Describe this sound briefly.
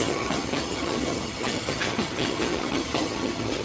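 Container wagons of a freight train rolling past, their wheels clacking over the rail joints in a steady stream of clicks over a rumble.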